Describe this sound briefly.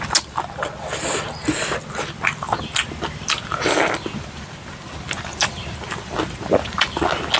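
A man eating rice and pork with his hand, chewing with wet mouth sounds and lip smacks: a run of short, sharp clicks at irregular intervals.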